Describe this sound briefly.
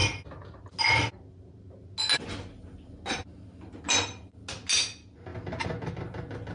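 Cups, glasses and a bunch of cutlery clinking and clattering as they are set into a dishwasher's racks and cutlery basket, a long run of separate knocks and clinks.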